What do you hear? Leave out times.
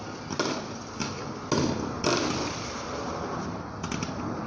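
A fireworks display: a string of aerial shell bangs and crackling bursts, coming thick and fast.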